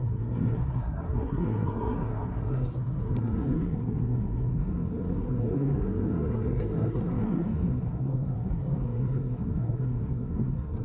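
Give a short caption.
A 2020 Lexus RC F's 5.0-litre V8, heard from inside the cabin under hard track driving. It climbs in pitch under acceleration and drops back again, several times over.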